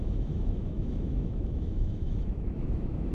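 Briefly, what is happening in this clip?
Airflow buffeting the camera's microphone in flight under a paraglider, a loud, steady, low rumbling rush of wind noise.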